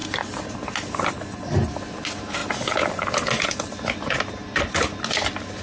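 Plastic bag of rice flour crinkling as it is tipped and the flour poured into a glass bowl: soft, irregular crackles and clicks.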